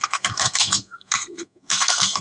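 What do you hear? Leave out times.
Typing on a computer keyboard.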